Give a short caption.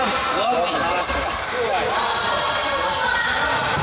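Futsal ball kicked and bouncing on a hardwood sports-hall floor during play, with players' and spectators' voices and calls echoing in the hall.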